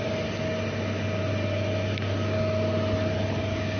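Tractor diesel engine idling steadily: a constant low hum with a steady high-pitched tone over it.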